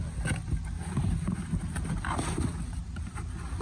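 Hands rummaging in a cardboard shipping box: plastic wrap and bubble wrap crinkling, with a small cardboard parts box and loose parts knocking several times over a steady low rumble.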